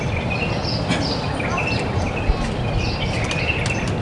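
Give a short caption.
Outdoor ambience of many small birds chirping over a steady low rumble of background noise, with a few light clicks.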